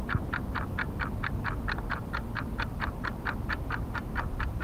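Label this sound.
ticking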